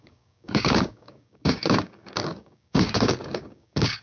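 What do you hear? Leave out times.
A handboard being popped and landed in tricks.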